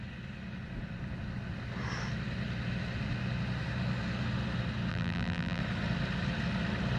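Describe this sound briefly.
John Deere 7230R tractor's six-cylinder diesel engine running steadily as it works a seed drill across the field, getting louder as the tractor comes closer.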